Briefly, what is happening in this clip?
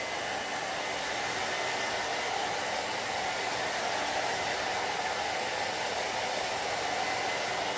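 Handheld hair dryer blowing steadily, drying freshly screen-printed ink on a T-shirt, with a thin steady whine over the rush of air.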